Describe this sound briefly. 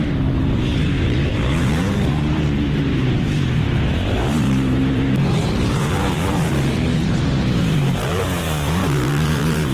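Motocross race quad (ATV) engine running hard on the track, its pitch repeatedly climbing as it accelerates and dropping as it shifts or backs off.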